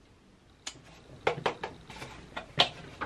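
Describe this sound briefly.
Clicks and knocks of plastic skincare bottles and tubes being handled.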